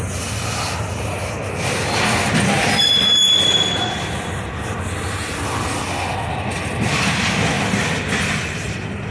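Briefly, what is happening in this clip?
Double-stack intermodal container train rolling past.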